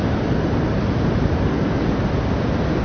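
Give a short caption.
Steady rush of a fast river running over rapids.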